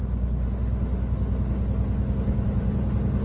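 Semi truck's diesel engine running steadily at highway speed with road and tyre noise, heard from inside the cab as a continuous low drone.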